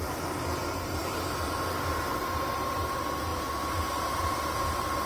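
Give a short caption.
Electric air blower running, inflating a water walking ball through a hose: a loud, steady rush of air with a steady high whine.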